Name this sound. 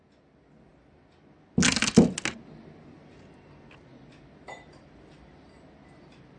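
clatter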